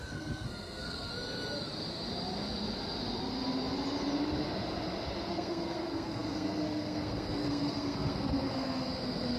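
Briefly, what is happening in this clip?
Trams running over a level crossing.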